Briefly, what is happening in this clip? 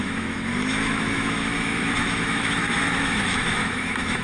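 Can-Am Renegade 800 ATV's V-twin engine running under way, its revs rising and falling over and over as the throttle is worked, with wind rushing over the handlebar-mounted camera's microphone. A few sharp clicks.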